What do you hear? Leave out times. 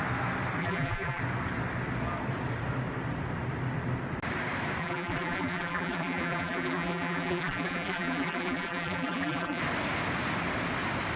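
Montreal Metro MR-73 rubber-tyred subway trains running through underground stations: a steady, loud running noise with a low hum.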